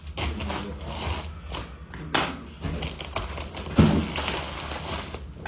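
Handling noise from a heavy metal chain and a plastic mailer bag: rustling and light clicks, with one louder thump about three and a half seconds in, over a faint steady low hum.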